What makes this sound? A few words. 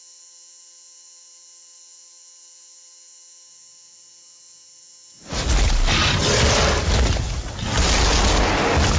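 spray can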